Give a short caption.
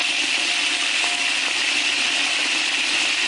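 Whole frogs frying in hot oil in a wok: a steady, dense sizzle and crackle.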